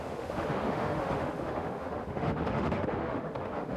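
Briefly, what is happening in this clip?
Motorcycle running while being ridden, its engine noise mixed with wind buffeting the microphone.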